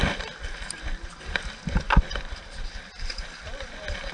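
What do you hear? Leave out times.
Handling noise as a boxed stopwatch is slid out of its cardboard sleeve and lifted from a plastic tray: light scattered clicks and rustles.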